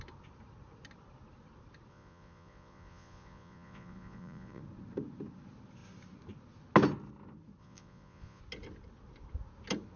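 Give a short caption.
Scattered clicks, knocks and scrapes of a chainsaw mill's metal frame and clamps being handled and adjusted on the saw bar.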